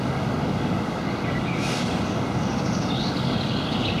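Newag Impuls electric multiple unit approaching at low speed, a steady low running rumble. Brief high chirping sounds come over it from about two seconds in.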